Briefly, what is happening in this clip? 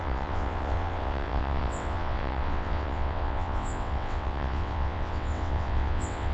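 Class 37 diesel locomotive approaching at a distance.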